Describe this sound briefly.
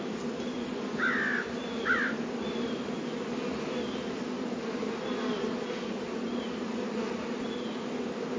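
Steady hum of many honey bees flying around an opened hive, a low drone with a higher overtone. Scattered short high chirps sound over it.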